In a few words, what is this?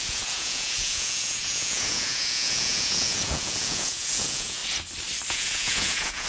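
tire air leak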